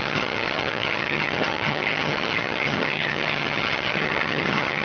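Steady wind rushing over the microphone during a motorcycle ride, with engine and road noise underneath.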